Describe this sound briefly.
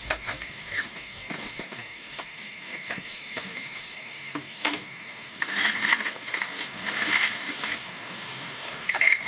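Insects chirring in a steady high-pitched drone throughout, with scattered clinks and knocks of ice cubes being dropped one by one into a tumbler and bottles being handled.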